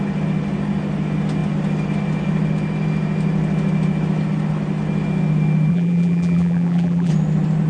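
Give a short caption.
Scania L94UB city bus's CNG engine and ZF five-speed automatic gearbox heard from inside the passenger cabin.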